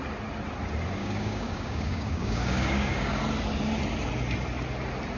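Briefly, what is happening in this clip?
A road vehicle passing by.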